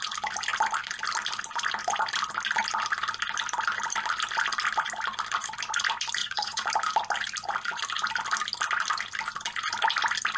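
Pet drinking fountain's spout trickling and splashing water into its bowl, a dense, irregular patter that cuts off about a second before the end.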